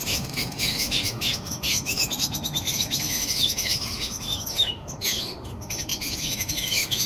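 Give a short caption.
A flock of lovebirds chattering, many birds at once, giving a steady, high-pitched twittering.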